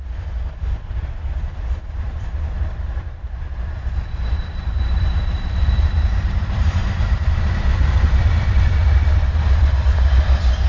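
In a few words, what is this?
freight train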